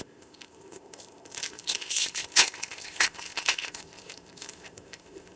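Plastic trading-card pack wrapper being torn open and crinkled, a dense run of crackling for a couple of seconds in the middle with a few scattered crinkles after.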